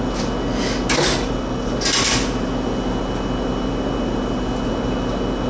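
Handled slices of dry toast giving two short scraping rustles, one about half a second in and a longer one about one and a half seconds in, over a steady background hum.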